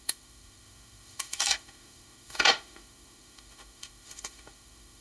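Sprue cutters snipping a small injection-molded styrene part off its plastic sprue: two sharp snaps about a second apart, the second the loudest, with a faint click before them and a few light ticks of handling after.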